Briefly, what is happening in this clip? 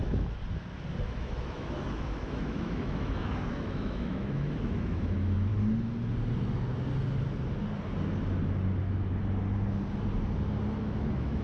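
Car driving through city streets: steady engine and road rumble, with a low engine hum that rises and drops in pitch a few times as the car speeds up and slows.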